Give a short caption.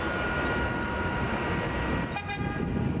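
Road traffic running steadily, with vehicle horns sounding in short toots many times.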